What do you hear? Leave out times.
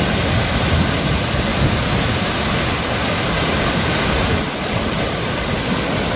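Benang Stokel's twin waterfalls pouring onto the rock pool below: a loud, steady rush of falling water with a deep rumble underneath.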